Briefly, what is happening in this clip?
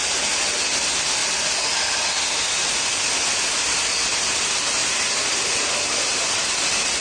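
Steady, even rushing background noise with a faint high steady tone running through it. Nothing from the sloth itself is heard.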